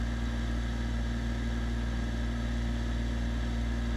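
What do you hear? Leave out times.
Cessna TU206D's turbocharged six-cylinder piston engine and propeller running steadily in cruise flight, a constant loud drone with an unchanging low hum.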